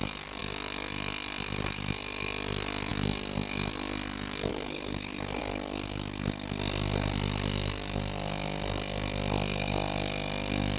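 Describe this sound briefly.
Ultrasonic cleaner running: a steady hum with many overtones under an even hiss from the water bath.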